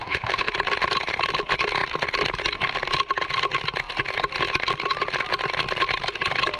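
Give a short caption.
Heavy rain pelting down, drops striking close to the microphone in a dense, steady crackle over the wash of surf.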